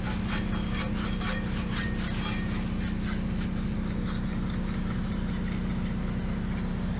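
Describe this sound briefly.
Rapid, continuous scraping of barnacles off a boat propeller and prop nut, with a steady low hum underneath.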